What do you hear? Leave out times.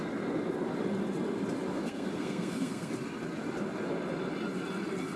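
Passenger train coaches rolling past close by, with a steady rumble of wheels on the rails. It grows a little quieter as the last coach goes by.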